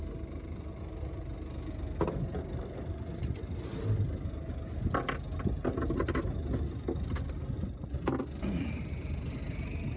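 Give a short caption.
Fishing boat's engine idling: a steady low rumble, with a few brief short sounds over it.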